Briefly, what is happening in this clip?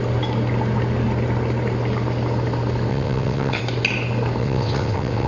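Chicken in broth boiling in a steel pot: a steady bubbling, with a steady low hum underneath.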